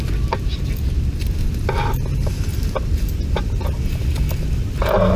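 Small dogs on a walk: scattered light clicks and rustling over a low rumble, with a short, louder dog vocal sound about four and a half seconds in.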